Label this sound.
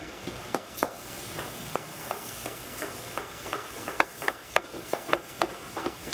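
boot repair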